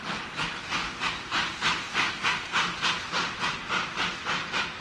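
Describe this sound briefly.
Baldwin 2-6-2 steam locomotive No.12 working hard.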